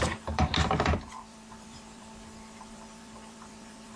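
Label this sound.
thump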